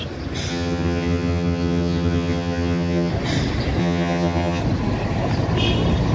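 Diesel bus engine idling, a steady low rumble, with two brief hisses about half a second and three and a half seconds in.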